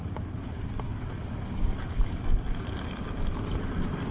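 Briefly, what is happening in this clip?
A motor vehicle engine running steadily, growing gradually louder.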